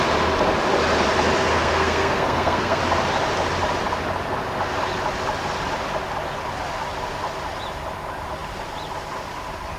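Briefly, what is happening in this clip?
First-generation British Rail diesel multiple unit passing close by, its underfloor diesel engines running and its wheels rolling on the rails.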